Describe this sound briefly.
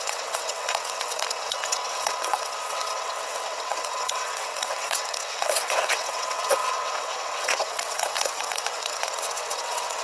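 Adjustable wrench clicking and clinking on the steel plate and 3/8 all-thread bolts of a homemade gearshift knob puller as the bolts are tightened in turn, jacking a pressed-on shift knob up its shaft.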